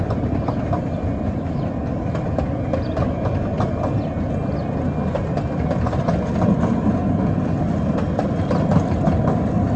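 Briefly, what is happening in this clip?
15-inch-gauge Romney, Hythe & Dymchurch miniature railway carriages rolling across a level crossing.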